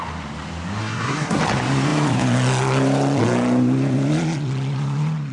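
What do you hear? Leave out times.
Rally cars driven flat out on a stage, engines revving hard and pitch climbing and dropping with each gear change, heard over several passes in turn.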